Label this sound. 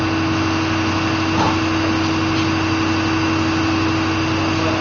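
machine hum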